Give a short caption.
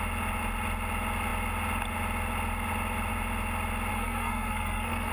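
Motorcycle engine running at a steady cruise, with the wind noise of riding at speed. The engine note holds even the whole time, with no gear changes or revving.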